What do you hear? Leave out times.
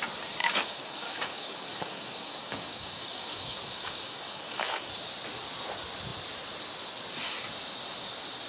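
Steady high-pitched hiss of insects, typical of summer cicadas, with a few sharp wooden knocks as a heavy log chair seat is tipped and rolled on a log roller.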